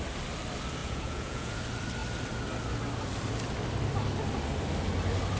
Lexington Ave, New York, NY, USA - Escaping MTA
Exiting Lexington Ave/59 street subway station.
Zoom H6